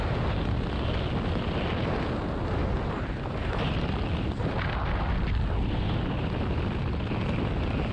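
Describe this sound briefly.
Loud, steady wind noise from air rushing over a skydiver's camera microphone in freefall, buffeting heavily in the lows with small surges throughout.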